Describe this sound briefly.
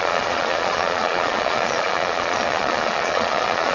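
Shallow river water flowing over stones and gravel riffles: a steady, even babble of a small stream.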